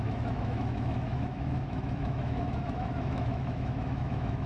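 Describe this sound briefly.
Big exposed engine of a vintage racing car running at a loud, steady idle, with an even low note that holds unchanged throughout.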